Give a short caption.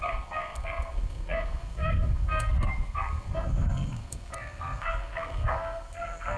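A pack of beagles baying as they run a scent trail, many voices yelping over one another without a break.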